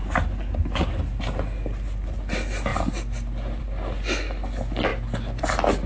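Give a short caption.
Small long-haired dog rubbing and rolling on a terry towel on a carpet to dry itself after a bath. Its fur and body rasp against the cloth in irregular scratchy rustles.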